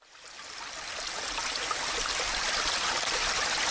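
Water running and trickling in an aquaponics system, an even splashing rush that fades in from silence over the first few seconds.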